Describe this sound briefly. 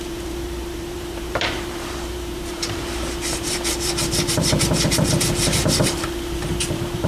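Hands working the controls on the Fisher 550T receiver's chassis while it is cleaned with contact cleaner: scratchy rubbing and runs of rapid clicking, broken by a few sharper louder clicks. A faint steady hum sounds underneath.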